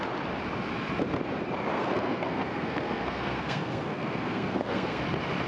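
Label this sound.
fireworks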